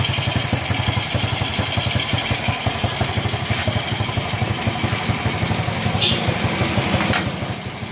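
Rusi motorcycle engine idling steadily, with a fast, even firing beat, while its charging circuit is tested with the regulator's output wired straight to the battery. It dips briefly in level near the end.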